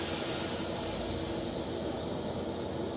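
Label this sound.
welding arc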